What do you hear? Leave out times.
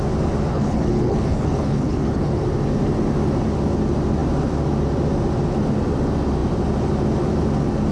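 Single-engine light aircraft's piston engine and propeller droning steadily, heard inside the cockpit.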